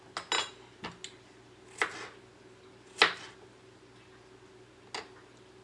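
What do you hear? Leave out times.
A kitchen knife knocking on a plastic cutting board as cucumber is cut: a handful of irregular sharp knocks.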